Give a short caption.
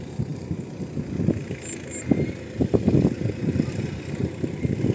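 Wind buffeting the microphone in an open field.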